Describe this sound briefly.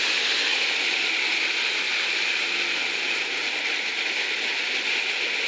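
Steady rush of water pouring through the opened bottom drain of a marine shrimp pond.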